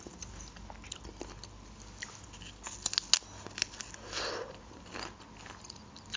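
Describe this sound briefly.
Biting and chewing peeled pomegranate arils.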